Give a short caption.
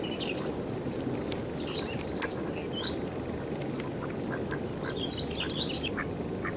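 Mallard ducks quacking over a steady low rumble, with fast high twittering trills from small birds at times.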